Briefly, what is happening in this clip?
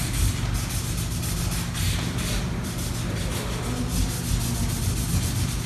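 Felt-tip marker pens rubbing and scratching across paper in irregular colouring strokes, over a steady low hum.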